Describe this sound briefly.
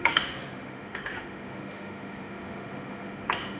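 Metal spoon and fork clinking and scraping against a plate while eating: about ten short, sharp clinks at uneven intervals, over a steady low hum.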